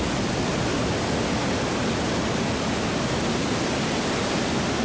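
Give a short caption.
Steady rushing noise of ocean surf, slowly swelling and easing.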